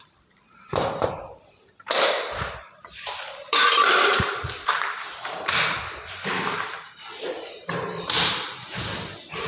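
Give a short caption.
Aluminium-framed glass sliding window being slid back and forth in its track.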